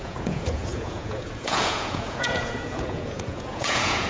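Two sharp impacts ringing in a large, echoing hall, one about one and a half seconds in and a louder one just before the end. The last is a badminton serve, a racket striking the shuttlecock. A brief squeak of a shoe on the court floor comes between them.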